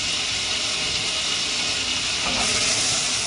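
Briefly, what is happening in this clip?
Butter sizzling in a hot stainless saucepan, a steady hiss.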